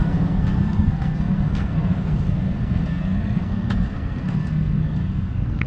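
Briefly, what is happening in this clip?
Road traffic.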